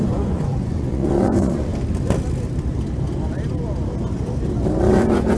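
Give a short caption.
Motorcycle engines running at idle in a group of parked bikes.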